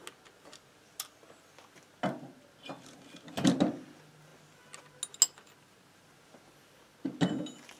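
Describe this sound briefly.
Metal clinks, knocks and clatter of a steel bearing puller and engine parts being handled and set up on a two-stroke moped crankcase on a wooden workbench. The sharp knocks come irregularly.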